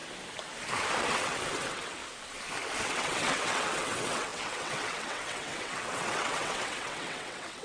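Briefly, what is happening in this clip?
Small ocean waves breaking and washing up a sandy beach.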